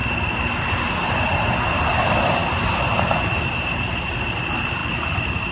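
A steady high-pitched insect chorus, with the sound of a distant engine passing that swells and fades away between about one and three and a half seconds in.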